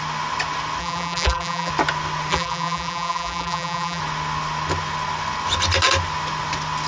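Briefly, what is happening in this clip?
Cordless drill-driver driving screws into a chipboard cabinet panel in a series of short bursts.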